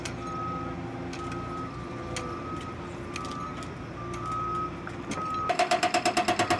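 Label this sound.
hydraulic breaker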